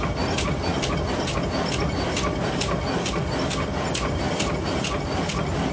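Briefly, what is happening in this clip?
Automatic wire-processing machine running.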